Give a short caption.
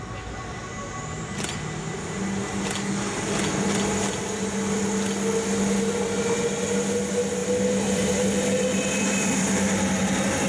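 NS DM '90 'Buffel' diesel multiple unit approaching and running past, its diesel engine drone and wheel-on-rail noise growing steadily louder as it nears, with a slowly rising tone over a steady hum.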